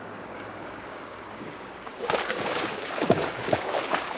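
River water running steadily. About two seconds in, a hooked steelhead breaks the surface beside the boat and thrashes, setting off loud, choppy splashing that goes on to the end.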